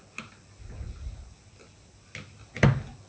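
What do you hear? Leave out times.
Scattered light clicks and knocks of metal clamps and fittings being handled on a transformer mount.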